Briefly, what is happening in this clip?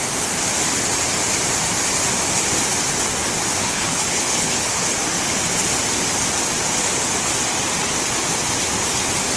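Mountain river rushing over boulders in shallow rapids: a steady, even sound of fast water.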